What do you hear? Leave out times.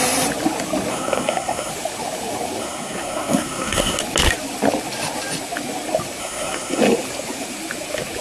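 Scuba regulator underwater.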